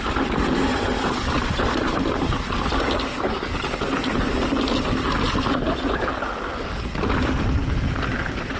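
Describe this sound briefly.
Mountain bike ridden down a dirt trail: tyres rumbling over the ground, with the bike rattling and knocking over bumps throughout.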